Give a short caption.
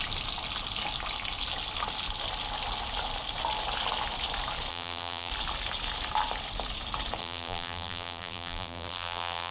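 Catfish frying in hot oil in an aluminium wok: a steady sizzle with small pops and crackles.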